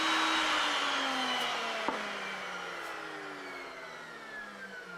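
A power tool's motor spinning down after being switched off: a steady whine for about a second, then falling steadily in pitch and fading away.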